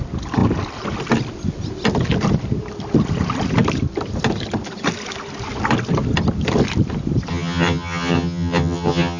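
Two oars working in the rowlocks of a wooden rowboat: repeated sharp knocks and clacks as the oars are pulled, with wind rumbling on the microphone.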